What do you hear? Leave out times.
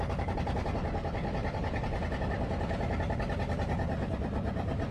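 An engine running steadily, with a fast, even throb.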